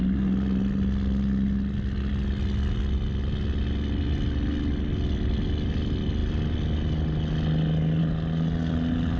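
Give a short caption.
A backhoe's diesel engine pulls the machine along the road.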